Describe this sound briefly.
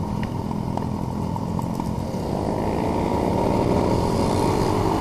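Trail motorcycle engines running on a group ride, heard from onboard the rider's own bike, the engine pitch rising and falling with the throttle several times.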